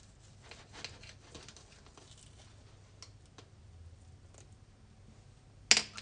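Knife sawing through a cocoa-dusted crepe roll filled with mascarpone cream, with soft scraping and crinkling as the blade passes through the layers. Near the end come two sharp, loud clacks in quick succession.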